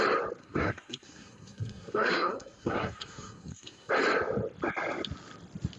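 A man breathing hard from exertion during suitcase dumbbell squats: a loud exhale about every two seconds, with shorter, quieter breaths in between.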